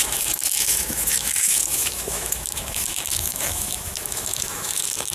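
Close handling of a 3-inch firework shell and its taped fuse: uneven rustling and crinkling with a scatter of small crackles, loudest about a half and one and a half seconds in and again near the end.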